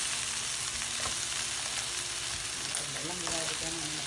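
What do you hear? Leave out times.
Onions and tomatoes sizzling steadily as they fry in a pan, stirred with a wooden spoon, with a few sharp knocks of the spoon against the pan.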